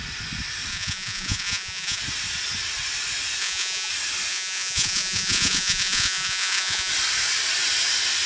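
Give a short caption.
LNER B12/3 4-6-0 steam locomotive blowing steam from its cylinder drain cocks.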